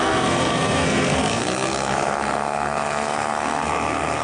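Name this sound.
motorcycle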